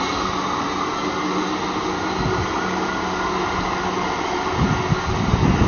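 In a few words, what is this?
electric train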